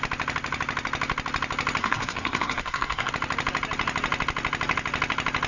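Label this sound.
boat engine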